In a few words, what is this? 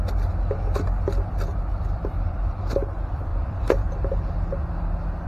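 fish trap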